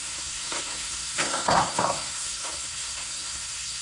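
Paneer cubes and masala sizzling in oil in a steel kadhai while a metal spatula stirs them, with a few scrapes of the spatula against the pan about one and a half to two seconds in. The sizzle cuts off suddenly near the end.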